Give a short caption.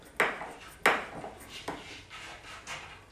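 Home-made wooden bench clamp knocking and clicking on its aluminium-tube post as it is worked by hand to test its grip: a series of sharp knocks with a short ring, three in quick succession.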